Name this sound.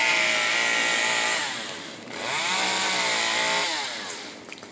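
chainsaw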